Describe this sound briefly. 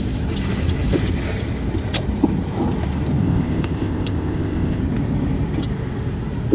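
Car driving slowly, heard from inside the cabin: a steady low engine and road rumble, with a few light clicks and knocks scattered through it.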